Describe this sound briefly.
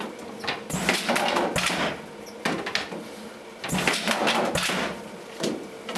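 PLUG 1800 stretcher-bar frame assembling machine working through its cycles.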